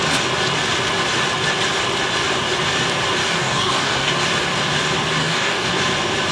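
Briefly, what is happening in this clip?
Bideli 2KG propane-fired drum coffee roaster running steadily mid-roast, before first crack: an even, loud rush of its air fan and gas burner with a low hum from the turning drum.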